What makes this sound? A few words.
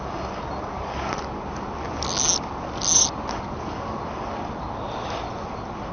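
fly line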